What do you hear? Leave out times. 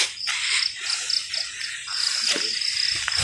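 Insects in the surrounding vegetation chirring in a steady, high-pitched pulsing trill. Several brief scuffing or rustling noises come through over it.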